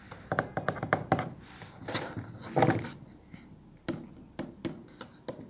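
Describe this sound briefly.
A foldable desk phone holder being handled and folded by hand: irregular clicks, taps and knocks from its hinged arms and stand.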